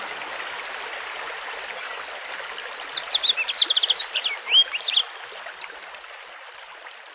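Flowing stream water with a steady rushing sound, fading out toward the end. A bird sings a quick run of high chirps and sliding notes about two and a half to four and a half seconds in.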